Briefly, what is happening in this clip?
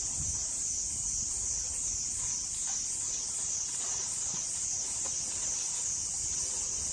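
Steady, high-pitched chorus of insects in the forest.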